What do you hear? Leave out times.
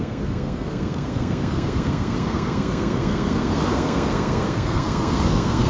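Ocean surf breaking and washing up the sand at the water's edge.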